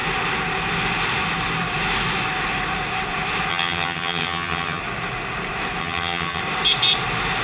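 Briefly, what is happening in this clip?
A TVS Apache RTR 180's single-cylinder four-stroke engine running while the motorcycle rides along, heard through steady wind noise on the microphone.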